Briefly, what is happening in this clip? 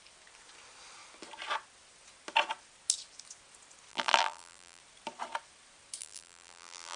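Small stones clicking and knocking against one another in a person's hands: about a dozen short, separate knocks at irregular intervals.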